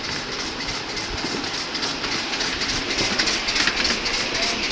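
Train running on rails: a steady rumble and rush with clickety-clack and a few faint, short squeals.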